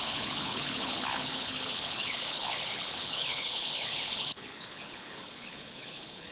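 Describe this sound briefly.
Cicadas buzzing.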